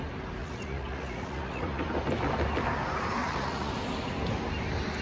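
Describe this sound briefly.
A car drives past on the street.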